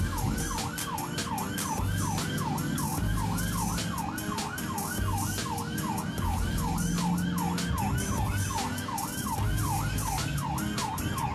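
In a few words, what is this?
ambulance siren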